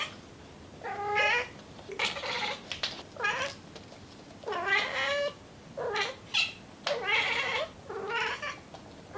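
Bengal cat meowing over and over, about nine short calls each roughly a second apart, some sliding up in pitch at the start.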